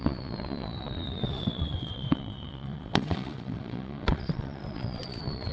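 Fireworks aerial shells going up with whistling tails: two long whistles, each falling slowly in pitch over about three seconds, the first at the start and the second about four and a half seconds in. Sharp bangs of shells bursting come in between, the loudest near the middle.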